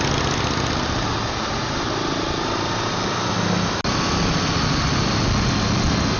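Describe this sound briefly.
Harley-Davidson Breakout's V-twin running at highway cruising speed through a Jekill & Hyde valve-controlled exhaust, with the exhaust valve set from fully open to closed, over steady wind and road noise.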